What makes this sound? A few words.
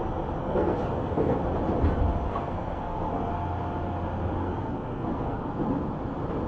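electric train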